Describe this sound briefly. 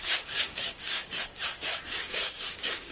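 Vielong 24 mm horsehair shaving brush working Mitchell's Wool Fat soap lather over the face, its bristles rubbing wetly over lather and stubble.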